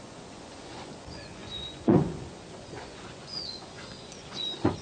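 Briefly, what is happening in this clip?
Old clay bricks being set down one at a time on a truck's wooden cargo bed.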